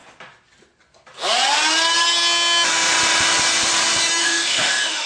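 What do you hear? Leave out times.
Oscillating multi-tool cutting a thin wooden board.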